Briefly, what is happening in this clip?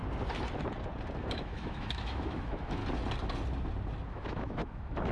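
Wind buffeting an exterior camera microphone at highway speed on a towed trailer load, over steady deep road and tyre rumble, with scattered short pops.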